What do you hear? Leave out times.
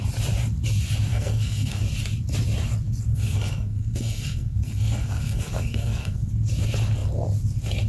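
Gloved hand kneading and squeezing crumbly, oil-dampened starch powder in a bowl: irregular soft crunching and rustling of the powder and the glove, over a steady low hum.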